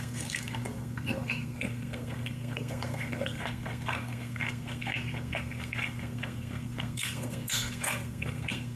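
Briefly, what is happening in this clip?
Close-miked chewing and biting of buttery deshelled seafood: many short wet clicks and mouth sounds.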